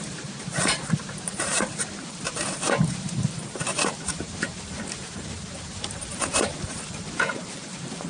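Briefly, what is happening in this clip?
Cleaver chopping garlic on a cutting board: irregular sharp knocks of the blade hitting the board, sometimes two in quick succession.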